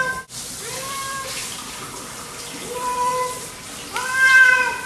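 Sphynx cat meowing loudly and repeatedly in protest at being bathed and wanting out of the water: four long, drawn-out meows, the loudest near the end.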